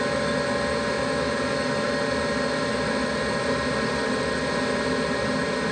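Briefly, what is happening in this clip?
Gas furnace running with its burners lit.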